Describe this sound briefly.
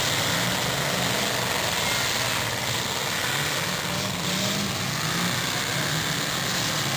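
Several demolition derby cars' engines running and revving together in a loud, steady wash of engine noise.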